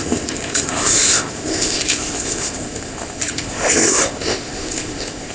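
Eating rice by hand from a steel plate: wet chewing and lip-smacking clicks, with a louder slurping mouthful about three and a half seconds in.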